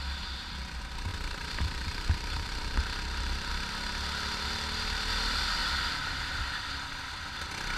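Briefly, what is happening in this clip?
Briggs & Stratton LO206 four-stroke single-cylinder kart engine running at low speed, heard from the kart with wind rushing over the microphone.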